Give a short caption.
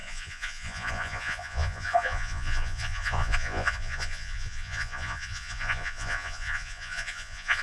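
Underwater sound from a camera held by a snorkeler: muffled water sloshing and gurgling over a low rumble, with many scattered crackling clicks.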